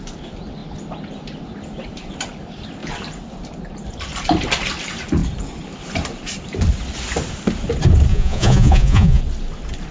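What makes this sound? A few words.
fish splash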